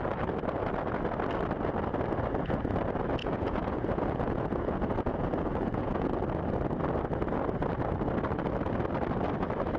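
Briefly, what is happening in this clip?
Steady city traffic and road noise heard from inside a moving car.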